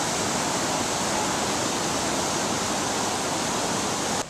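Whitewater rapids of the Potomac River rushing through a rocky gorge: a loud, steady rush of water. It cuts off suddenly near the end.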